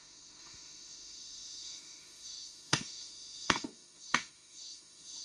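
Babassu palm nuts being struck to crack them open: three sharp knocks about two and a half seconds in, a little under a second apart, over a steady high drone of insects.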